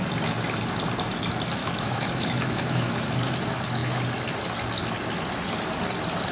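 A thin stream of water pours steadily out of a hole in a 2-litre plastic bottle and splashes onto the table below as the bottle is drained.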